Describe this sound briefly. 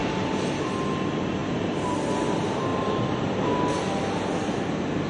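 Walk-on floor piano sounding short single notes at varying pitches, one after another, as its keys are stepped on. Behind it runs a loud, steady background noise.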